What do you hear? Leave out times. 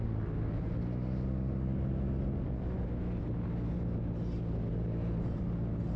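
Motorbike engines running steadily as the bikes ride, with a continuous rush of noise. The engine pitch drops and picks up again a couple of times.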